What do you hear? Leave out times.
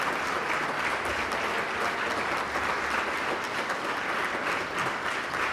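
Concert audience applauding.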